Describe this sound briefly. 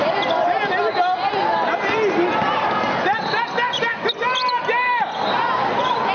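Basketball game on a hardwood court: sneakers squeak over and over, the ball bounces, and players' voices call out.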